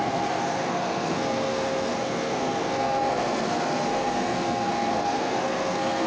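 Roll-to-sheet paper cutting machine running: a steady mechanical hum with a whine of a few steady tones that drop in and out.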